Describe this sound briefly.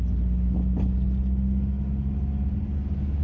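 A car's engine and road noise heard from inside the cabin while driving at a steady speed: a loud, steady low drone.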